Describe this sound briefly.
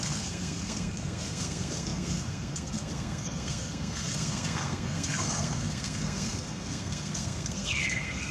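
Dry leaf litter rustling as macaques shift about on the forest floor, over a steady low hum and a high hiss.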